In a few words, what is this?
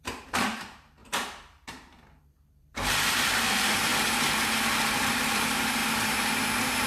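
food processor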